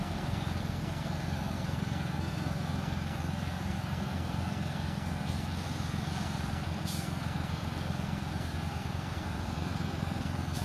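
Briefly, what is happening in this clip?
Diesel engine of a boom-crane truck idling steadily with a low, even pulse.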